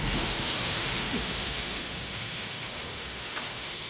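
A steady rushing hiss from the anime episode's soundtrack that slowly fades, with one faint click near the end.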